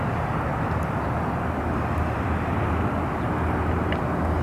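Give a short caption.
A steady low mechanical hum, like a distant engine, over outdoor background noise, with a few faint clicks.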